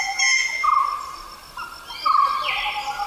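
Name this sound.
animal call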